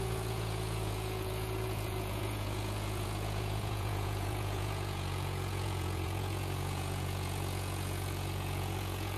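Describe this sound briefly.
Swaraj 744 XT tractor's three-cylinder diesel engine running steadily under heavy load, pulling a fully loaded trolley up a sandy slope.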